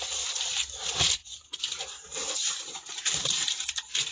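Cardboard box being opened by hand and plastic-wrapped bumper guards slid out: irregular scraping and rustling of cardboard and plastic, with one sharp knock about a second in.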